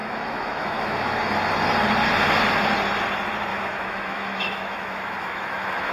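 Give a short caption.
A concrete mixer truck passing close on the road.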